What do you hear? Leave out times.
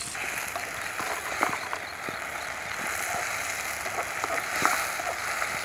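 Chopped onions, tomatoes and greens sizzling as they fry in a metal pan, with scattered clicks and scrapes from a wooden spatula stirring against the pan.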